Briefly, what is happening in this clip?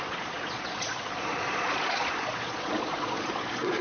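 Shallow rocky creek trickling over stones in a steady wash.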